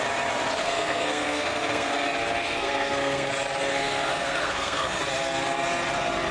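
Engines of several classic racing motorcycles running hard through a bend, their engine notes overlapping in a steady drone.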